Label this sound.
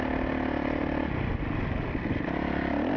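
dirt bike engine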